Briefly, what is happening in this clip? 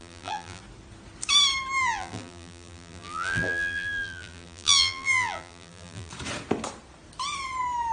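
Kittens meowing.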